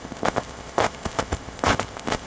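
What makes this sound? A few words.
clicks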